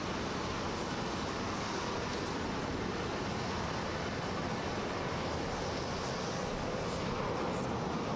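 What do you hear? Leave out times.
Steady jet aircraft noise.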